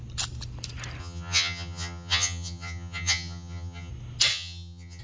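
Knipex pliers wrench being adjusted and set against a large nut: a handful of irregular sharp metal clicks as the button is pressed and the jaw slides and seats. The loudest click comes about four seconds in.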